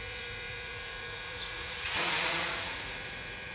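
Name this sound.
steam locomotive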